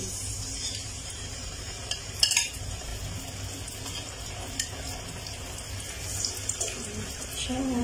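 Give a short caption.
Kingfish slices shallow-frying in a little hot oil in a frying pan: a steady soft sizzle, with a few sharp clicks of a utensil against the pan.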